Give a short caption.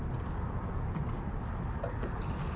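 Steady wind buffeting the microphone over choppy water lapping around a kayak, with a few faint clicks and knocks scattered through.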